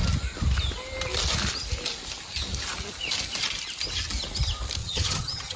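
Small birds chirping faintly and repeatedly, with scattered soft clicks and rustles and a low rumble underneath.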